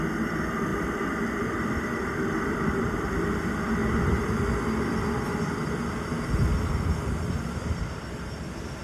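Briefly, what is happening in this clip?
Steady rumble of a London Underground Northern line train running through the deep-level tunnel near the platform below, a continuous noise with no breaks.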